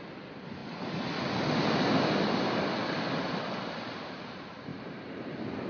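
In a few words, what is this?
ocean waves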